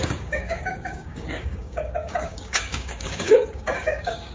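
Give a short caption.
Paper towel stuck to a cat's front paws scuffing and crinkling against a tile floor as the cat walks.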